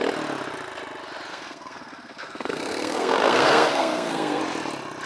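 Kawasaki KLX dirt bike's single-cylinder four-stroke engine starting up again just after a stall, running, then revved once about two and a half seconds in, its pitch rising and falling back, as the bike sits hung up on a railroad rail.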